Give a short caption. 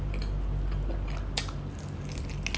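A person chewing and biting chicken biryani and chicken meat off the bone, eaten by hand. Sharp mouth clicks are scattered irregularly throughout, over a steady low hum.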